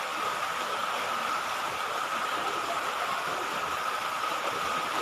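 Steady rain: an even, unbroken hiss, with a steady high hum running under it.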